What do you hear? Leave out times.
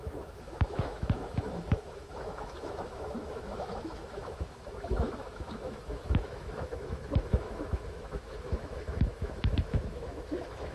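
Hand-held camera handling noise: irregular light clicks and knocks over a low rumble.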